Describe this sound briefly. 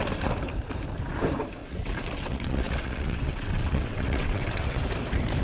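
Wind buffeting a helmet-mounted GoPro's microphone on a fast mountain-bike descent, over a steady low rumble of tyres and bike on rough, rocky trail ground.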